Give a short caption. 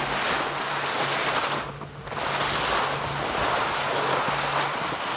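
Wind rushing over the microphone, a steady noise that swells and fades.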